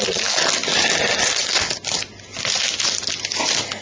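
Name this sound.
foil wrapper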